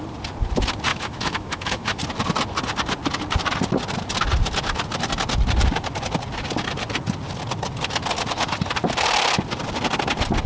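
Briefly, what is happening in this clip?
Grey felt-like foam padding being pulled and torn by hand off a plastic car interior trim piece: a long run of small crackles and snaps as the fibres rip away.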